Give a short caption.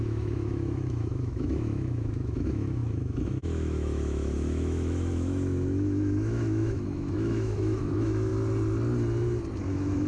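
Kawasaki KLX 140's four-stroke single-cylinder engine being ridden hard, its pitch rising and falling over and over as the rider shifts gears and rolls the throttle on and off.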